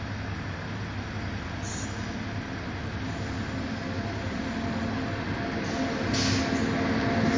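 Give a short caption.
Indian Railways WAG-9 electric locomotive hauling a long freight train as it approaches.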